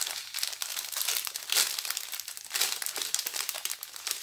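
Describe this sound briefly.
Clear plastic bags of diamond-painting beads, joined in a strip, crinkling as they are handled and unrolled, with many small crackles throughout.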